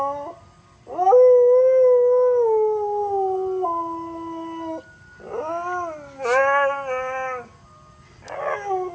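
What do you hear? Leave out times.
Siberian husky howling in a series of long drawn-out howls, some falling or dipping and rising in pitch.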